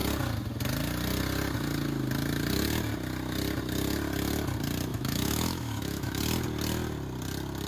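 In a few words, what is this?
ATV engine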